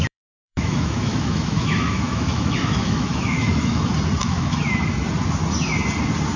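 Infant macaque crying: four high-pitched calls, each sliding down in pitch, at intervals of one to two seconds, as a weaning baby begs to nurse. A steady low rumble runs underneath, and the sound drops out briefly just after the start.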